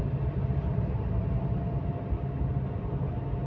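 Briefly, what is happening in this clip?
Steady road and engine noise from a car driving along a city street, a low even rumble with a faint steady hum.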